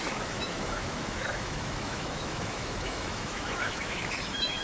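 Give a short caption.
Wild birds calling over a steady outdoor hiss.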